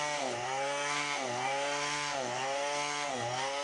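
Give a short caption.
New West 070 two-stroke chainsaw with a long Stihl bar ripping lengthwise through a log, running under load.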